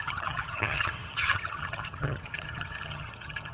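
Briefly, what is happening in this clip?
Water splashing and sloshing around people wading chest-deep.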